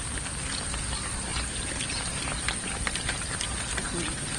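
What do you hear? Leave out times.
Several cats eating raw chicken from a metal bowl: a steady scatter of small chewing and lapping clicks.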